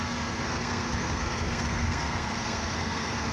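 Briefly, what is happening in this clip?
A bus driving along, heard from inside the passenger cabin: a steady low engine and road rumble with a steady hum and hiss.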